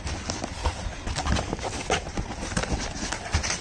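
Cardboard box flaps and crumpled kraft-paper packing rustling, with irregular light knocks and clicks, as a small cardboard product box is lifted out of a shipping carton by hand.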